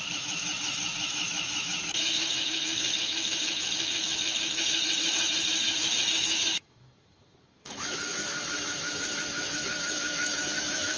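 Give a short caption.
Small geared DC motor running steadily, turning a homemade RC differential axle through a driveshaft: a steady whirring hum of motor and gears.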